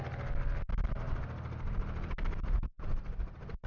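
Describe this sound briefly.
Robinson R44 Raven II helicopter hovering low and turning on the spot, its two-blade main rotor and fuel-injected six-cylinder engine running loud and steady.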